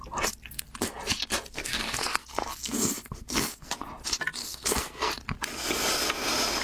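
Close-miked biting and crunchy chewing of a sauce-glazed chicken drumstick, a run of sharp crackles that is densest from about one and a half seconds in until near the end.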